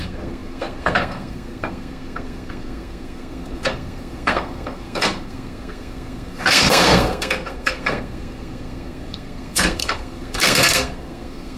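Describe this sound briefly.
Hands working a bar clamp and metal setup blocks on an aluminium radiator.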